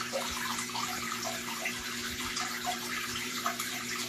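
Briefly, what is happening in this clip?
Aquarium water circulation from the filters and current pump of a riffle-style freshwater tank: a steady trickling, splashing rush of water full of small crackles and drips, over a steady low motor hum.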